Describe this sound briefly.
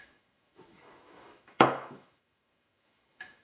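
Parts of an Arctic Z1 Pro monitor arm being handled on a wooden desk.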